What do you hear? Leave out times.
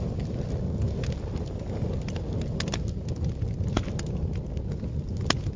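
Wood fire burning in a fireplace.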